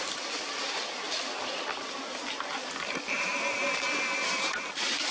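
Forest background hiss, with a high, slightly wavering tone held for about a second and a half past the middle. A single sharp click near the end is the loudest sound.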